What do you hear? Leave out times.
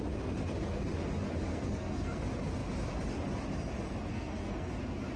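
A Union Pacific freight train of autorack cars rolling past, with the steady noise of its wheels on the rails.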